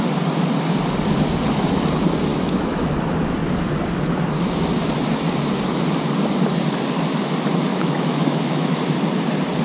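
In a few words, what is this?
stream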